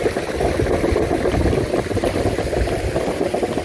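Surfskate wheels rolling over rough pavement: a steady, dense crackling rumble.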